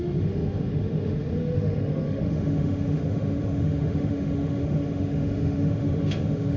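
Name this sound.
tower crane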